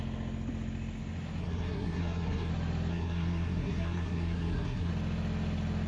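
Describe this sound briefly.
Engines running across several short clips: a Toro Greensmaster walk-behind reel mower running as it cuts low grass.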